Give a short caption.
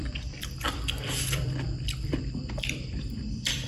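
A person chewing papaya salad close to the microphone: soft crunches and wet mouth clicks.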